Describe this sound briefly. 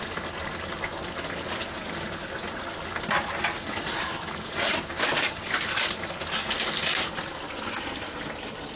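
Small whole fish in a spicy gravy bubbling and sizzling steadily in a wok.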